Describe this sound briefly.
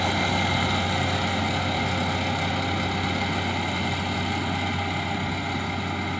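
Kubota tracked combine harvester's diesel engine and machinery running steadily while cutting rice.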